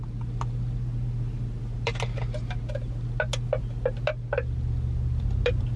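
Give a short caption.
Steady low hum of a car's engine idling, heard inside the cabin.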